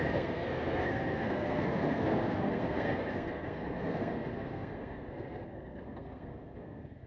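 Wind rushing over the microphone of a moving motorcycle, mixed with engine and road noise. The sound grows steadily quieter over the last few seconds.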